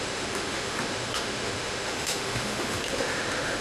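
A few faint, sharp clicks, scattered and irregular, of a hard plastic trading-card case being handled and snapped shut on a card, over a faint steady hum.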